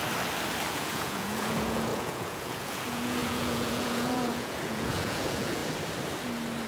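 Sea waves washing, with wind. A few faint, short, held low notes come in from about one and a half seconds in.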